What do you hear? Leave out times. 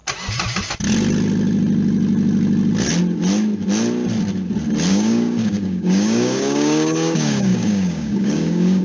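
Car engine running with its catalytic converter removed.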